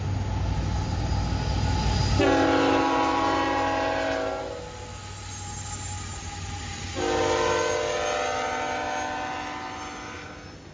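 Diesel freight locomotives approaching and passing with a deep engine rumble, then sounding their air horn twice. The blasts come about two and a half seconds in and about seven and a half seconds in, each a long chord of several notes, the second a little longer. After the horn, the freight cars roll by more quietly.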